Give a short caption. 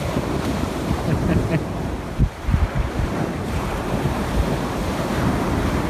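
Waves breaking on a beach, with wind buffeting the microphone as a steady rush.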